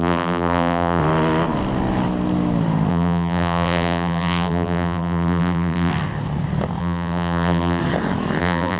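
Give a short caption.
Motocross dirt bike engine heard close up from the rider's helmet, revving up and down again and again as the throttle is opened and closed around the track.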